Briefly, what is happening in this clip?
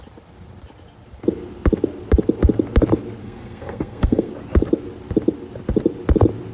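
Meta Quest 3 Elite Strap with Battery being handled.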